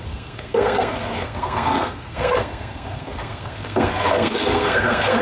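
Spoon stirring thick sambar in a metal pressure cooker, scraping faintly against the pot with wet sloshing. A few short strokes come first, then steadier stirring from about three and a half seconds in.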